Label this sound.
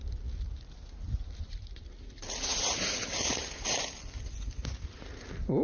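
footsteps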